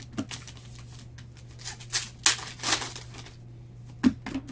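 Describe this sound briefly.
Foil packs of football trading cards being torn open and crinkled by hand, in short repeated bursts, over a low steady hum.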